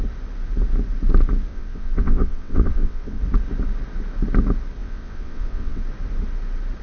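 Ford F-150 pickup driving slowly over sand off-road: a steady low rumble, with a handful of short knocks and rattles as it rides over bumps between about one and five seconds in.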